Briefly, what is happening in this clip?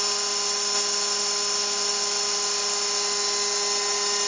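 Gorton 0-16A Super Speed vertical mill spinning a router bit at about 12,000 RPM while it roughs out Claro walnut. A steady high-speed whine with many overtones.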